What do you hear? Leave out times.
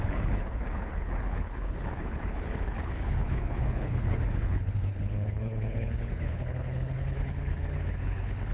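Cars driving past on the road: a steady rush of engine and tyre noise.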